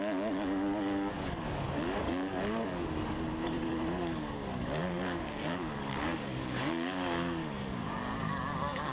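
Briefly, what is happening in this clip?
Motocross dirt bike engine heard onboard, revving hard and easing off over and over, its pitch climbing and dropping as the rider accelerates and backs off around the track. Wind rushes over the microphone.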